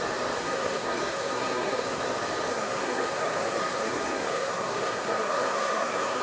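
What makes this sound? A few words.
hair dryer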